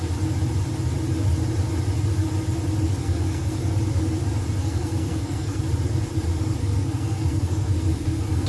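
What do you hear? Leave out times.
A steady low hum.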